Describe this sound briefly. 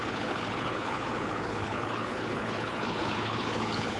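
Mahindra Arjun Novo 605 DI tractor's four-cylinder diesel engine, fitted with a modified injection pump, running steadily under load in four-wheel drive while working hard ground, held at about 2000 rpm.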